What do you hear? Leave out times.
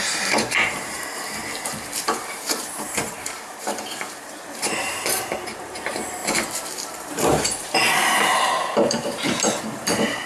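Metal clinks and scrapes of a tool and brass valve parts being handled at a tub/shower valve stem. The sounds are scattered and short.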